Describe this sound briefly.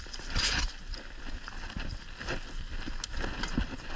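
Mountain bike ridden over a dirt and leaf-litter forest trail: steady tyre and trail noise with the bike rattling, broken by several sharp knocks as it goes over bumps.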